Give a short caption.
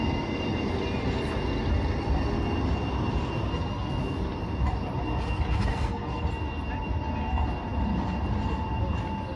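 A Dresden low-floor tram rolling through a curve on street track, with a steady high squeal from its wheels in the curve over the running noise.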